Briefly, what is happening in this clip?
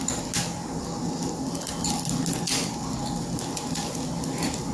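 Hand-held idiyappam press squeezing wheat dough out in strands: faint irregular clicks and squeaks from the press, a few of them sharper.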